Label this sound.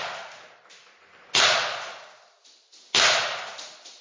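airsoft pistol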